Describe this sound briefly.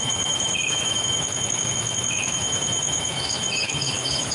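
Crickets and other night insects trilling steadily.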